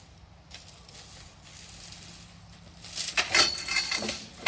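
Steel binder chain rattling and clinking as it is handled and thrown over a load of logs on a truck, growing loud about three seconds in with a dense run of metal-on-metal clinks and some ringing.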